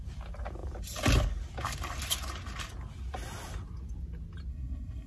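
A thump about a second in, then rustling and a short scrape, as a fast-food drink cup is set down and a sandwich is picked up inside a parked car.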